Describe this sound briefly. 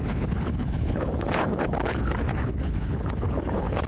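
Wind rushing and buffeting against the microphone in an open-top jeep on the move, a loud steady roar with the vehicle's road noise underneath.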